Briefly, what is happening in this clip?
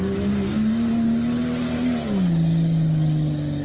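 Off-road 4x4's engine revving hard under load.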